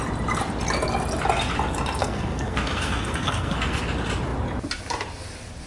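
Water poured from a filter pitcher into a small glass vase, trickling and dripping as it fills, with computer keyboard typing clicking in the background. The pouring stops about four and a half seconds in, leaving a few faint clicks.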